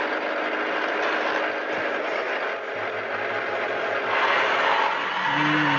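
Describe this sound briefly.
Plastic toy dump truck rolling over the ground, its wheels and gears giving a steady mechanical rattle with a few louder surges.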